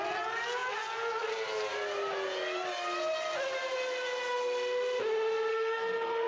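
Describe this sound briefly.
2012 Formula One cars' 2.4-litre V8 engines at high revs through a corner. Early on the revs fall in sharp steps as the cars brake and downshift.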